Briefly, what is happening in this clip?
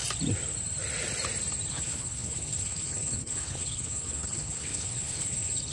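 Insects droning steadily at one high pitch in tropical swamp vegetation, over a low background rumble, with a couple of faint knocks.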